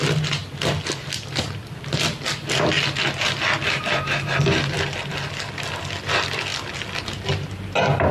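Cleaver cutting through a plastic-wrapped bundle of enoki mushrooms on a wooden cutting board: crinkling plastic and short knife strokes against the board, with one louder knock near the end.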